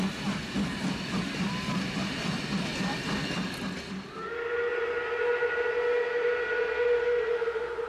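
Passenger coaches behind steam locomotive 01 202 roll past with a rhythmic beat. About halfway through, the sound cuts to the locomotive's steam whistle, which sounds one long, steady blast.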